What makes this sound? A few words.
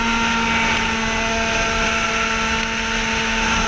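scooter engine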